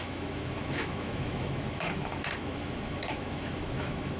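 Handling noise on a workbench: about five sharp clicks and knocks, the loudest about two seconds in, as a multimeter and its leads are picked up and moved. A steady low hum runs underneath.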